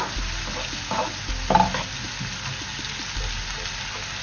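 Chopped onion and ginger-garlic paste sizzling in butter in a nonstick frying pan, stirred with a wooden spatula that scrapes and knocks against the pan a few times in the first two seconds. The ginger-garlic paste has begun to spatter in the hot butter.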